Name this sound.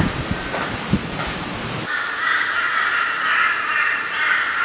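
crow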